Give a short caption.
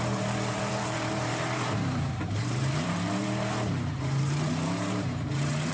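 Lifted mud truck's engine revving hard over and over.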